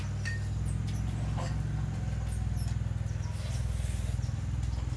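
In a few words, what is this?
motor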